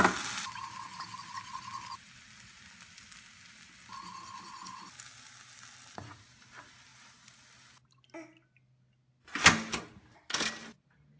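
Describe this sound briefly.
Diced onion and tomato dropping into hot oil in a frying pan and sizzling, with a few sharp scrapes as they are pushed off the board.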